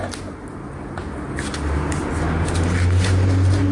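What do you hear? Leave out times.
A sheet of paper being folded and creased by hand on a wooden table.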